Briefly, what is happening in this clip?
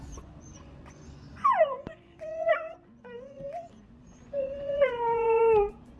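Siberian husky howling and talking in a string of yowls.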